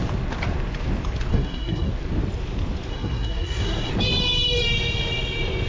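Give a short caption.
Wind buffeting the microphone over the rumble of a gravel bike's tyres rolling on pavement.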